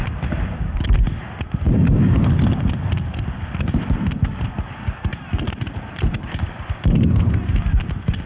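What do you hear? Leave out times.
Black-powder muskets firing in a reenacted battle: scattered shots crackling throughout.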